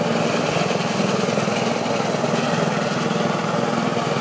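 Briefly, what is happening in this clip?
Sea-rescue helicopter hovering low over the water: its rotor and turbines make a steady, loud drone.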